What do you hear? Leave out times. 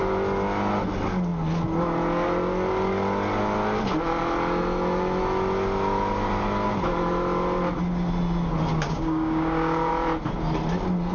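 Race car engine heard from inside the cabin, revving up hard and dropping sharply again and again as gears are changed, and sliding down when the driver backs off for corners. Occasional sharp knocks cut across it.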